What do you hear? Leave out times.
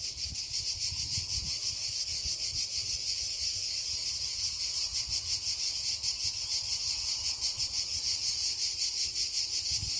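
A loud chorus of insects droning and pulsing fast, steady throughout.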